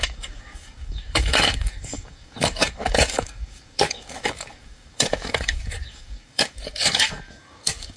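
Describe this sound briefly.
Metal shovel digging into dry, stony soil: the blade strikes and scrapes through earth and rocks in irregular strokes, with sharp knocks where it hits stones.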